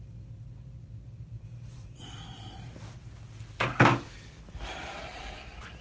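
A person's breath close to the microphone over a low room hum: a short, sharp double burst about three and a half seconds in is the loudest sound, followed by about a second of breathy exhale.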